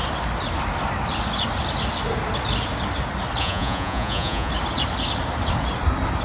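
Large dog chewing a foil-wrapped chocolate bar: a long run of small, irregular crackling crunches and wrapper crinkles over a steady low rumble.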